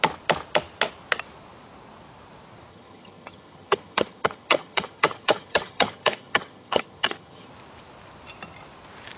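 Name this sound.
hatchet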